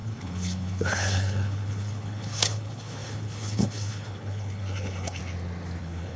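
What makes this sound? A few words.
hum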